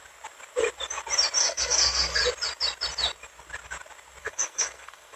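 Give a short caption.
A bird chirping faintly.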